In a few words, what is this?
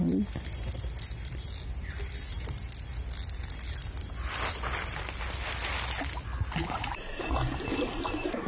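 insects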